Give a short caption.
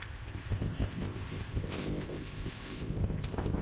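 Wind buffeting the action camera's microphone, an uneven low rumble, with a few light knocks from the camera being handled.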